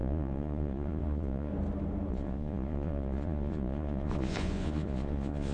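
Ballpoint pen scratching faintly on paper as a line of text is written, over a steady low hum, with a couple of light taps about four seconds in.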